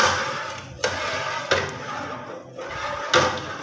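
A white ladle stirring a milky sago drink in an enamel pot, the liquid sloshing and swishing in about four strokes.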